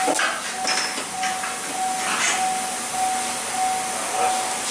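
Tool and metal noises from work under a lifted car: a few short, sharp knocks and hissing rasps at irregular moments.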